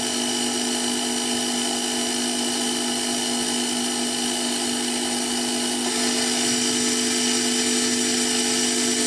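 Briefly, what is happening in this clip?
Myford Super 7 Connoisseur metal lathe running under power with a steady whine from the motor and drive, its level stepping up and down a few times.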